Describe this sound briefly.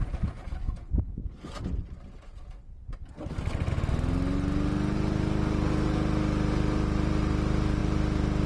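Cold start of a 1985 Briggs & Stratton single-cylinder push mower engine that has sat unused for a year.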